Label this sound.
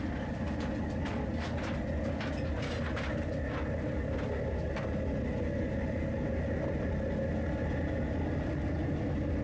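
boat engine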